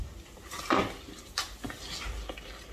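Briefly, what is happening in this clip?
A fork stirring and beating cake batter in a plastic mixing bowl.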